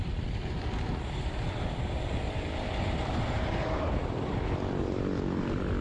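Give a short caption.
Loud, steady rumble of wind buffeting the microphone of a camera on a road bike riding at speed.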